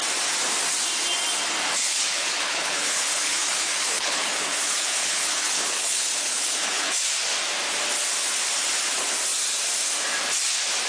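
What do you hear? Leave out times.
PET bottle filling line machinery running.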